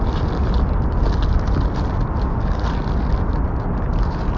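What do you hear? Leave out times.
Two cats eating from metal dishes: many small wet chewing and licking clicks over a steady low rumble.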